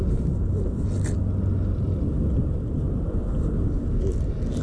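Wind buffeting the camera microphone: a loud, steady low rumble, with a light click about a second in.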